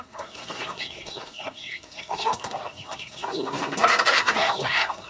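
Flock of Kadaknath and desi chickens clucking, rising near the end to a louder, noisier burst of squawking as one bird is chased and grabbed by hand.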